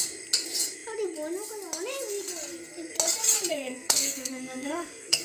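A metal spoon scraping and knocking against a metal pan as thick cooked food is scraped out into a cooking pot, in a handful of separate strokes.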